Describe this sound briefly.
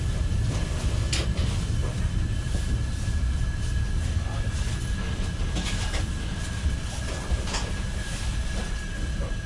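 Sleeper train heard from inside the carriage, rolling slowly into a station with a steady low rumble.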